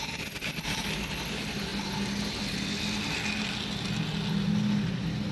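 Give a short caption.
Toy train running on plastic track: a small electric motor humming steadily under the rattle and clicking of gears and wheels.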